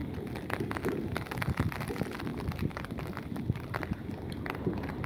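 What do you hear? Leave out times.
Distant jet airliner rumbling along the runway, heard under heavy crackling wind noise on a phone microphone.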